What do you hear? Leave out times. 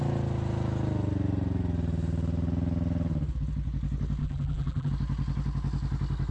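Side-by-side UTV engine heard from on board, running under varying throttle with its pitch rising and falling as it crawls up a rutted dirt trail.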